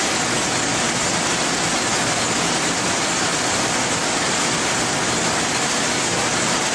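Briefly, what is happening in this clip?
Steady rushing noise of ventilation and equipment cooling fans, even and unbroken.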